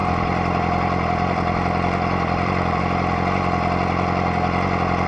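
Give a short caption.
Sport motorcycle engine being started.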